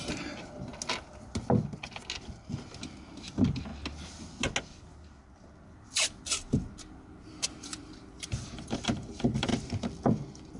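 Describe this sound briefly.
Hands taping the dash cam power cable to the car's existing wiring loom with cloth harness tape: irregular rustling, crackling and light clicks from the tape, cables and plastic trim, with short pauses.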